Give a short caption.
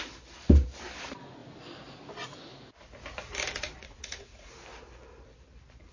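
Handling noise from a djembe and headphones: scattered rubs, rustles and clicks.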